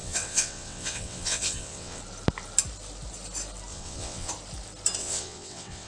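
A flat spatula scraping and knocking against a metal kadai as pieces of okra are stirred together with ground peanuts, over a sizzle of frying. Repeated short strokes, with one sharper knock about two seconds in.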